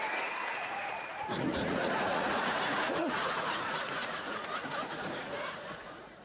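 Canned studio-audience laughter and applause from a sitcom laugh track, swelling about a second in and dying away near the end.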